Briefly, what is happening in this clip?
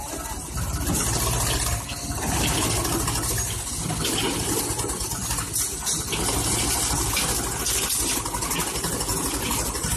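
Farm tractor's diesel engine running steadily, its trolley tipped up for unloading.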